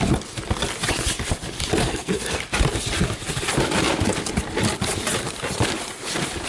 Unpack the gift box
karton, box, packet, geschenk, wrap, cardboard, gift, pappe, rustle, wrapping-paper, carton, case, papier, open, paper, unpack